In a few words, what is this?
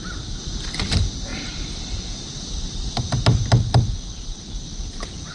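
bird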